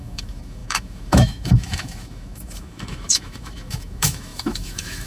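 A bunch of keys being handled, with scattered light clinks and a couple of louder knocks about one and a half seconds in.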